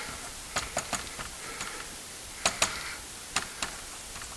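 Dry-erase marker writing on a whiteboard: faint, sharp taps of the tip on the board, several in close pairs, with light strokes between.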